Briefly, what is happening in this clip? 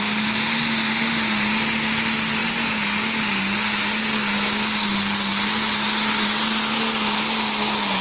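International 1066 pulling tractor's turbocharged diesel engine at full throttle hauling the pulling sled.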